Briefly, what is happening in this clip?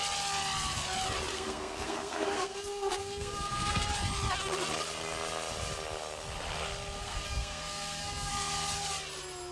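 SAB Goblin radio-controlled helicopter flying 3D aerobatics, its rotor and motor whine sweeping up and down in pitch through the manoeuvres.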